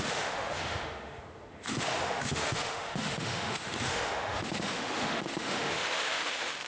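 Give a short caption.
Fireworks being fired in a show.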